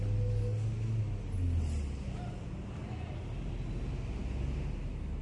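Large diesel cargo truck's engine running with a steady low rumble, with a short hiss about one and a half seconds in.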